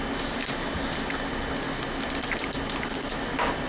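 Small plastic wrapper of a soft fruit candy crinkling and clicking between the fingers as it is unwrapped, in scattered short crackles that come more often after about two seconds.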